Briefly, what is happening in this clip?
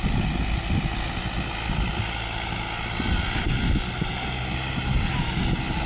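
Swaraj 843 XM tractor's three-cylinder diesel engine running steadily under load, hauling a sand-laden trolley through soft sand.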